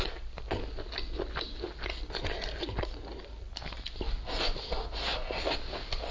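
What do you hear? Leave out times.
Close-miked eating: biting and chewing whole long green chili peppers and fried pork ribs with rice, a continuous run of crunching bites and small crackling clicks.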